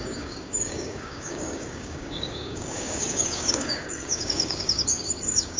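Small songbirds singing and calling over faint outdoor background noise: high, thin chirps and whistles, with a fast run of repeated notes about four to five seconds in.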